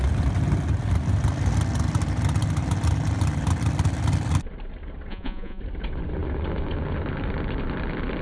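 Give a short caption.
1968 Plymouth Barracuda drag car's engine revving through a burnout.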